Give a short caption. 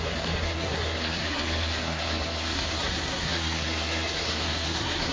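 Tractor engine running steadily while pulling a New Holland 848 round baler through a hay windrow, a constant low engine hum under the even mechanical noise of the baler working.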